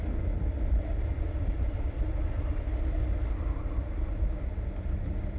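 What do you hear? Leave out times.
Rocket Racer landing: a steady low rumble of wind and airflow.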